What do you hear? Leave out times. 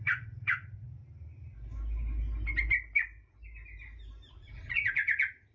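Yellow-vented bulbul singing.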